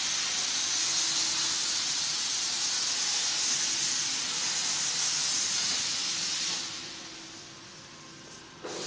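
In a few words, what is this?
plasma cutter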